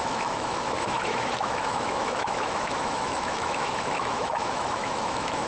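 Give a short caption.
Canoe paddle strokes on calm water: soft splashes and drips at irregular intervals, a few louder than the rest, over a faint steady hiss.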